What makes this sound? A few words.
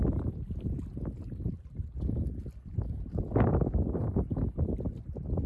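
wind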